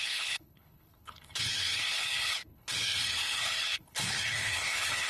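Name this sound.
electric screwdriver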